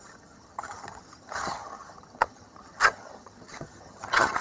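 The large paper page of a hardback picture book being turned by hand: a few soft paper swishes and scrapes, the sharpest about two and a half seconds in.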